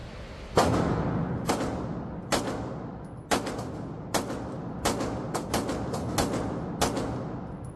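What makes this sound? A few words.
pistol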